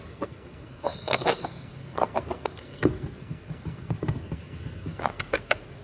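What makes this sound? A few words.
soapy sponge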